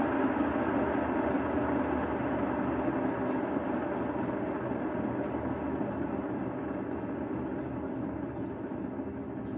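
Sanken single-tub washing machine's spin-dry tub coasting down after its motor has cut out at the end of the spin cycle: a steady whirring rumble that slowly fades.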